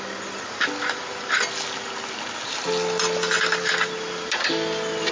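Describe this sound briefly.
Sharp metallic clicks and clinks, about a dozen, from a metal flip lid being opened and cups being handled. Under them, soft guitar practice plays held chords.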